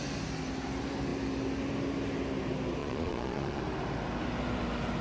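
Truck engine running at steady revs close by, a continuous drone that dips slightly in the first second and then holds even.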